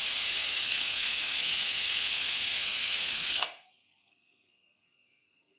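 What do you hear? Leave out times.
Pressure cooker whistle valve venting steam in a loud, steady hiss, the cooker at full pressure.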